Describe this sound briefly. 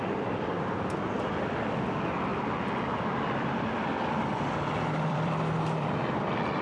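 Aircraft engines running, a loud, steady rush with brief low drones.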